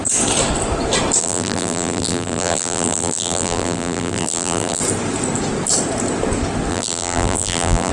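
Close-miked wet chewing and lip-smacking from someone eating fried rice and chili chicken: irregular short smacking clicks, roughly two a second, with a few low bumps near the end.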